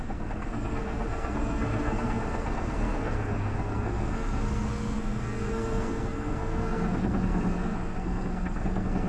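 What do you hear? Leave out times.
Cat 953C track loader's diesel engine running steadily under work, its note dipping and rising slightly a few times. The muffler is broken.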